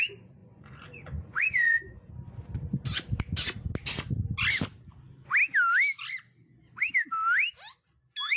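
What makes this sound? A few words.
parakeet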